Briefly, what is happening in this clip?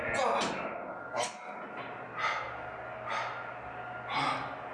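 Heavy, rapid breathing of a man recovering from an exhausting high-intensity strength set taken to failure.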